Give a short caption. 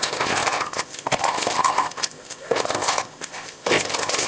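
Screwdriver driving the screws of a laptop's plastic base cover home one after another.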